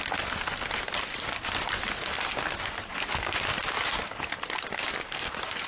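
Dense, irregular crackling and crinkling made of many small clicks with no tone in it, a little louder between about two and a half and four seconds in.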